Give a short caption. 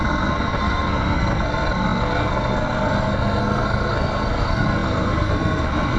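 Motorcycle engine running steadily while riding on a dirt road, with a constant noisy rush of wind and road noise under it.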